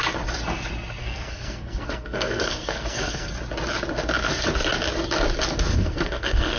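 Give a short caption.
Clear plastic blister packaging rubbing, crinkling and scraping against the cardboard box as it is worked loose by hand and lifted out.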